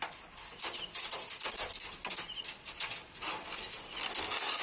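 Hens pecking at mango on a wire-mesh cage floor: a run of quick taps and short scuffles, with some low hen calls.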